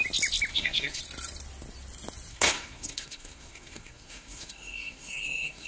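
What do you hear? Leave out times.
Small songbirds chirping and singing rapid trills in repeated short phrases.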